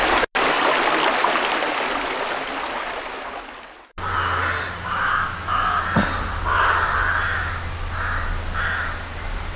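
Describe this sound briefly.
A small stony stream running, a steady rush of water.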